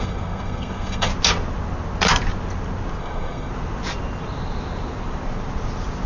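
Blue crabs being dropped into the perforated aluminum basket of a steamer pot: two sharp clanks about a second apart among lighter clicks and rustles of shells against metal.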